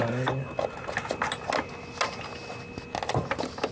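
Irregular light clicks and taps of plastic and metal parts being handled and fitted into the base of a Sanitaire commercial vacuum cleaner, with a couple of sharper clicks in the second half.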